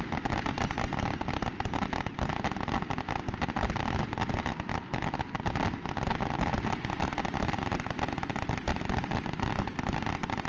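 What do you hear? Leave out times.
Loud, continuous barrage of aerial firework shells bursting and crackling in rapid succession: the finale of a fireworks display.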